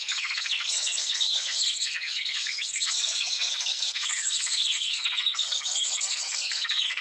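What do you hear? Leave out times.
Many small birds calling at once: a dense, unbroken chatter of overlapping chirps, rapid trills and squeaky calls. It is a lure recording (suara pikat) for drawing small birds in.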